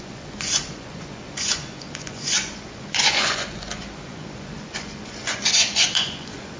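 Edge of a thin Okudo suita natural-stone slice scraped in short, irregular strokes across an Atoma diamond plate, grinding the edge of a finger stone. About eight brief rasps, the longest about three seconds in and a quick cluster near the end.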